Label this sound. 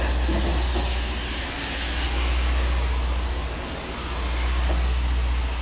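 cutting torch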